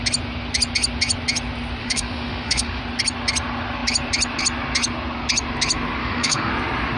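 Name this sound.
cardinal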